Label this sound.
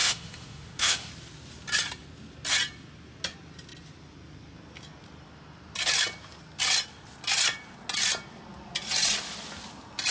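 shovel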